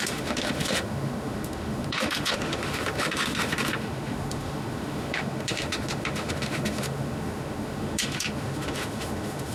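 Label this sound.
hand tools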